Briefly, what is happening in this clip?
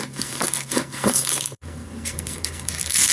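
Hands pressing, squeezing and stretching slime, making dense crackling pops and sticky squelches.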